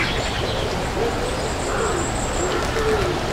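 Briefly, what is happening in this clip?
A squirrel chewing, faint scattered crunching clicks, against a steady outdoor hiss with birds chirping on and off throughout.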